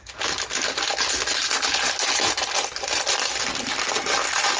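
Clear plastic cookie tray crinkling and crackling as a cookie is worked out of it, a continuous rustle full of many small sharp snaps.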